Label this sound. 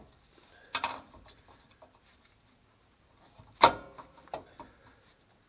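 tools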